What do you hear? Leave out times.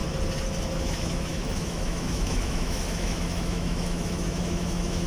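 Bus engine and tyre noise at highway cruising speed, heard from inside the bus's cabin: a steady low engine hum over even road rumble.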